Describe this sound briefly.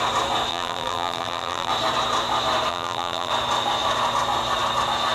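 HO scale model of a New York Central J-1 Hudson 4-6-4 steam locomotive pulling a short freight train along the track, a steady running noise.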